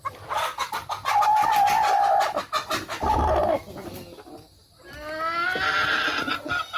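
Chickens calling: a long, rough call of about three seconds, then after a short pause a second drawn-out call that rises in pitch near the end.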